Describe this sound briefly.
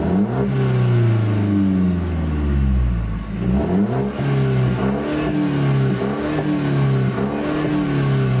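Mercedes-Benz W205 C300 with an AWE Tuning exhaust, its turbocharged four-cylinder engine revving repeatedly, the pitch climbing and falling back again and again.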